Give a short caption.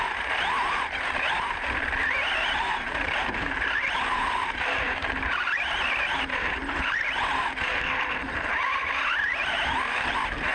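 Onboard sound of a Hyper 10SC 4x4 short course RC truck racing: its Castle 3800KV brushless motor whines, rising and falling in pitch with the throttle, over constant rattling and frequent knocks from the bumpy track.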